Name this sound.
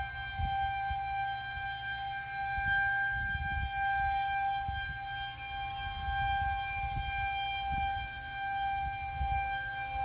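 warning siren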